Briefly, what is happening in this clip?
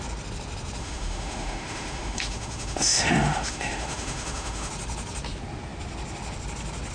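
Derwent Coloursoft coloured pencil shading on smooth, shiny colouring-book paper: a steady run of strokes.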